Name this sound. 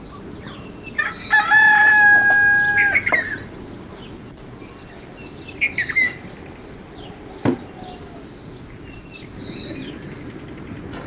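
rooster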